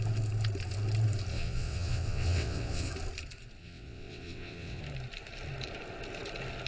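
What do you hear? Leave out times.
Underwater sound picked up by a camera held below the surface while snorkeling.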